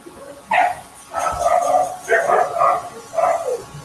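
A dog barking in a run of short barks, quieter than the voice around it.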